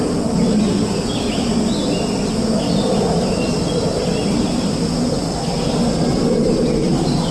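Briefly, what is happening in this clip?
Outdoor ambience dominated by a steady, high insect chorus of crickets or cicadas.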